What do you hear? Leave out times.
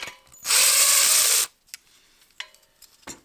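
Cordless Ryobi power driver spinning cylinder head bolts out of a small engine.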